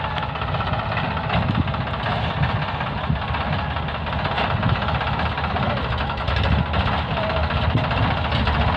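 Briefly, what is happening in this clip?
Farmtrac 45 tractor's diesel engine running steadily as it hauls a loaded trailer over rough field ground.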